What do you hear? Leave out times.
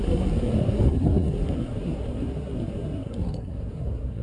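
Airflow buffeting the microphone of a paraglider pilot's camera in flight: a continuous low rumble that swells and eases.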